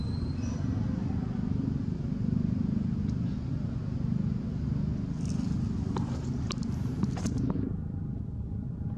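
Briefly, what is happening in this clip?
A motor vehicle engine running with a low, steady rumble.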